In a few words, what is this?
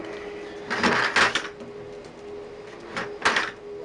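copper wire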